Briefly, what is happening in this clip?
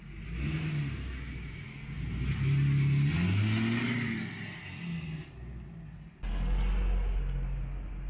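Lifted 2017 Ford F350's 6.7 L Power Stroke diesel with a 5-inch straight-pipe exhaust accelerating away.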